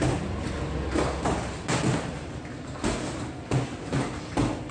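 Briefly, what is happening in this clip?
Boxing gloves thudding irregularly as punches land during sparring, more than a dozen knocks, some in quick pairs.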